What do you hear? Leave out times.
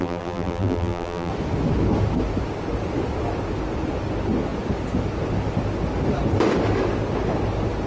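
Diesel-hauled passenger train running along the track, heard from a coach.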